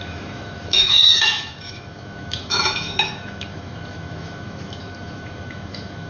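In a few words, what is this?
spoon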